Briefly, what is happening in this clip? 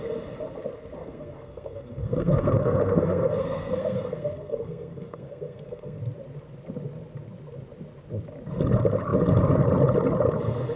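Scuba diver breathing through a regulator underwater.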